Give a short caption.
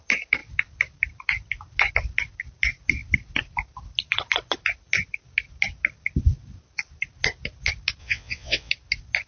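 Close-microphone ASMR sounds. First, a plastic clown mask is rubbed and tapped against a small microphone in a dense run of scratchy clicks.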